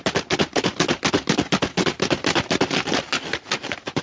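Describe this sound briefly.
A motorcycle roller chain rattling inside a plastic bottle of petrol as the bottle is shaken hard to wash it.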